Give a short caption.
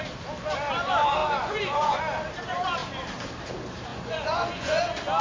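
Voices of players and spectators calling out and talking across an outdoor lacrosse field, overlapping and coming and going.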